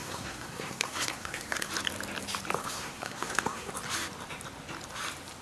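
A Lhasa Apso puppy and a poodle play-fighting: faint, scattered quick snaps and mouthing noises.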